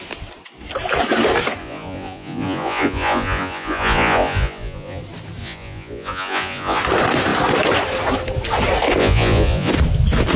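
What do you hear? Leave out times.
Water splashing and sloshing in irregular bursts as a hooked fish is scooped out with a landing net, with sharp knocks and rustles as the net is handled.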